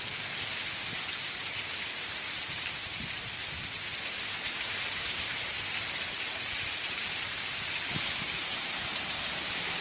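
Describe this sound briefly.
Heavy monsoon rain pouring down: a steady, even hiss throughout.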